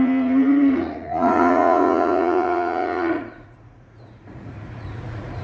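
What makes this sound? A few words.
calf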